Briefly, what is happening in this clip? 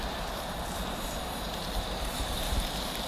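Campfire embers crackling faintly under foil-wrapped sweet potatoes, over a steady outdoor hiss and a low wind rumble on the microphone.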